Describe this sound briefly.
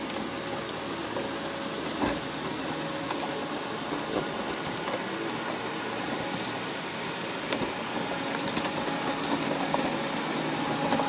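Underwater recording from inside a crab trap: a steady hum and hiss with scattered sharp clicks and taps as crabs climb over one another and the wire mesh.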